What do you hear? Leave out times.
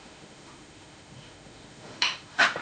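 Spades digging into earth and soil being shovelled into a metal wheelbarrow.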